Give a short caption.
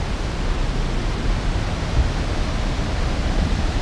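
White water of a mountain creek rushing over rocks and a waterfall in a gorge.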